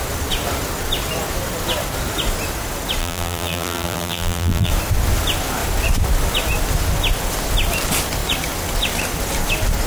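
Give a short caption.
An insect chirping steadily in the surrounding vegetation.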